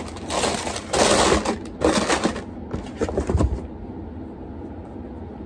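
Sneaker-box tissue paper rustling and crinkling in several bursts as it is handled, stopping about three and a half seconds in.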